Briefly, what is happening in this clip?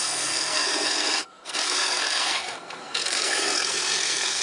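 Gouge cutting a spinning ash bowl blank on a wood lathe: a steady rasping hiss of wood being shaved away, with a low hum underneath.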